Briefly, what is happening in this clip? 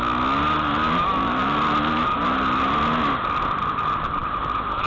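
Motocross dirt bike engine revving up and down over and over as it is ridden hard around a track, heard close through a helmet camera, with a few brief dips when the throttle is eased.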